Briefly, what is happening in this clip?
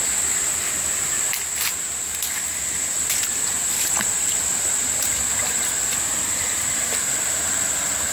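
Creek water running and trickling, with a steady high-pitched insect drone throughout.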